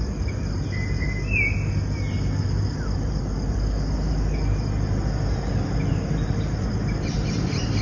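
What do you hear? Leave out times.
Pre-dawn chorus of insects, crickets among them, shrilling steadily in high bands.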